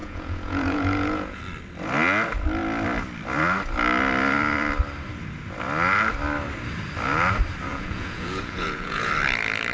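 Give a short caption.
Motocross dirt bike engine revving up and falling back over and over as the rider accelerates, shifts and rolls off around the track, heard from the rider's helmet.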